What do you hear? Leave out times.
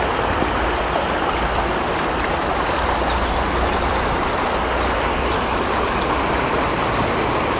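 Shallow river flowing over rocks and rapids: a steady rush of running water.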